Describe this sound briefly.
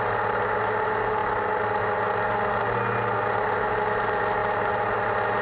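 Cheerson CX-20 quadcopter's four brushless motors and propellers running in steady flight, a loud, steady droning whine as picked up by a camera mounted on the craft.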